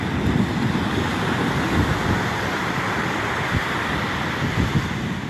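Small waves washing up the beach, with wind buffeting the phone's microphone in irregular low rumbles.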